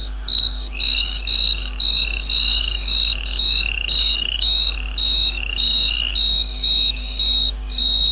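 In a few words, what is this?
bird calls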